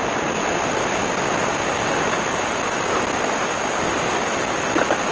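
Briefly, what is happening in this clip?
Steady rush of ocean surf washing onto the beach, with a thin, steady high-pitched whine above it.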